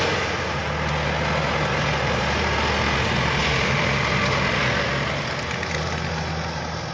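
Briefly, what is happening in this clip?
LiuGong B160C crawler bulldozer's diesel engine running steadily under load as it pushes earth and gravel.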